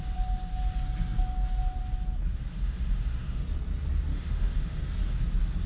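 Car driving on a wet road, heard from inside the cabin: a steady low rumble of engine and tyres under a hiss, with a thin steady tone over it that stops about two seconds in.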